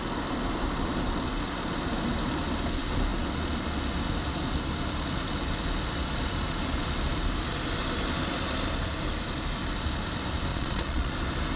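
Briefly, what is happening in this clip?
A car driving along a town road, heard from inside the cabin: steady engine and road noise.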